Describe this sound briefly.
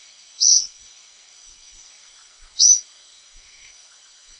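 A small bird giving five short, high chirps at uneven intervals, over a faint steady high-pitched hiss of insects.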